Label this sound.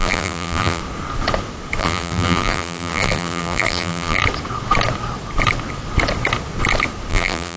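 footsteps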